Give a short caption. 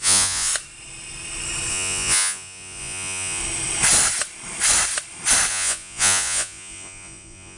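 Huck 352 air-powered rivet gun cycled empty on shop air. About seven short, sharp hisses of air come as it strokes, with softer hiss swelling between them.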